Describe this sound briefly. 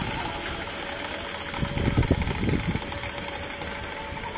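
Electric hoists of a suspended work platform (gondola) running as they winch it up its wire ropes.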